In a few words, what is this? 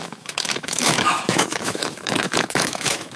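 plastic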